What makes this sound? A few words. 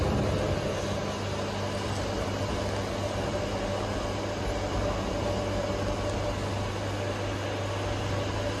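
machine hum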